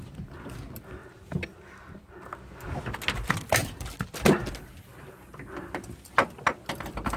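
Irregular sharp knocks and thumps on a boat deck as a freshly gaffed Spanish mackerel and the steel gaff are handled, the loudest a little past the middle and again near the end.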